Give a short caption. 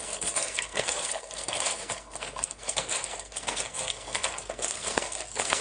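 Hands rummaging through a container of small hard craft items while searching for clothes pegs: a continuous clattering and clinking of the pieces knocking against each other and the container.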